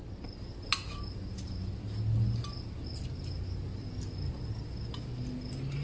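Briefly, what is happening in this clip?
Crickets chirping in a steady, high, pulsing trill, with cutlery and dishes clinking now and then.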